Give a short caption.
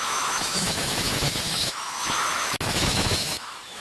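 Angle grinder with a cut-off disc cutting through a scrap two-layer radiator core. It stops briefly several times, and each time its pitch climbs back up as the disc comes back to speed.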